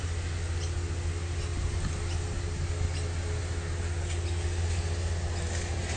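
A steady low hum, with faint short high ticks scattered irregularly over it.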